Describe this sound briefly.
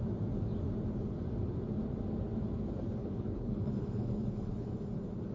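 Car driving slowly, heard from inside the cabin: a steady low rumble of engine and tyres on the road.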